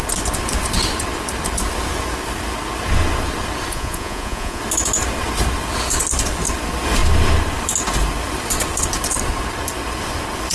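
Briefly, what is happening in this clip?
Typing on a computer keyboard.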